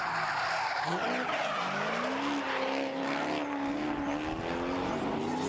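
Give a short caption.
Drift cars sliding in tandem, their engines revving hard, pitch swinging up and down as the throttle is worked, over the loud screech and hiss of spinning tyres.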